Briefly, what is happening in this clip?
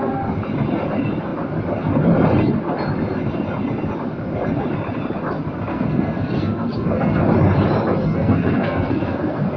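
Passenger coaches of an Indonesian express train passing close by at speed.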